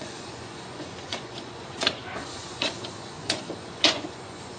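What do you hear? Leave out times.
Charcoal grill crackling, with water-soaked cedar planks charring on the hot grate: irregular sharp pops and clicks over a low hiss.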